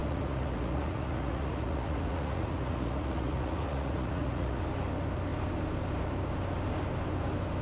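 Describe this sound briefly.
Farm machine engine running at a steady speed, a constant drone with a low hum that does not change in pitch or level.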